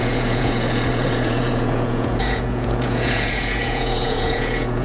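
A turning gouge cutting a spinning wooden handle blank on a wood lathe, rough-turning it to a cylinder: a steady shaving and scraping sound over the low, even hum of the lathe. The cut eases off briefly twice, about two seconds in and near the end.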